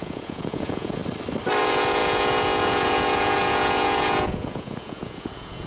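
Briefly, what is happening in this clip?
Norfolk Southern SD70ACe diesel locomotive passing with a steady heavy rumble.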